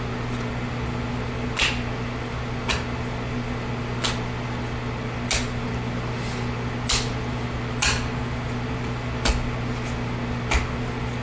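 Stiff, glossy Panini Prizm trading cards flicked one at a time through a stack in the hands, each card giving a sharp click about once a second, over a steady low hum.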